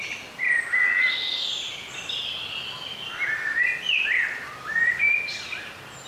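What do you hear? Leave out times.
Songbirds singing in repeated short phrases of quick, varied chirps and warbles, with pauses between bursts.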